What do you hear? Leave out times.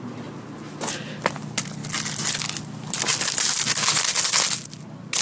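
Sharp, scattered cracks and knocks of a phone being stamped on and struck against stone.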